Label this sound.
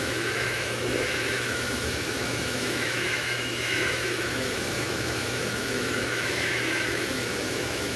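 hand dryer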